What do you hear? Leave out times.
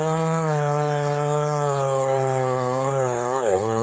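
Two-stroke gasoline chainsaw at full throttle, ripping lengthwise through a log; the engine's pitch rises and falls as the chain loads and unloads in the cut.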